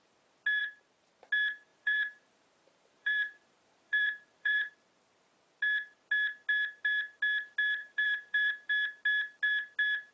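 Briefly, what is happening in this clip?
Handheld electromagnetic field meter beeping as it picks up a mobile phone's emissions: short, high beeps, single and in pairs at uneven gaps.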